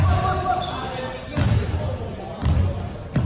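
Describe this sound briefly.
Basketball bouncing on a hardwood gym floor, repeated thuds through the whole stretch, echoing in a large hall.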